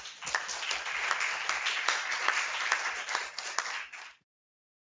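Audience applauding, a dense patter of many hands clapping that cuts off suddenly about four seconds in.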